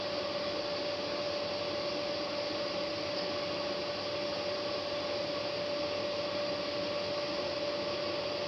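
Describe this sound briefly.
Hotpoint front-loading washing machine tumbling a load of laundry in its first rinse: a steady motor hum and drum noise with a constant whine running through it.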